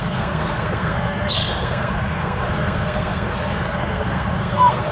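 High-pitched chirping repeating about twice a second, with a louder falling squeak about one and a half seconds in and a brief short peep near the end.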